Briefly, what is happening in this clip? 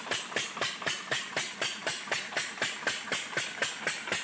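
Selkon stationary oil (diesel) engine running steadily at slow speed.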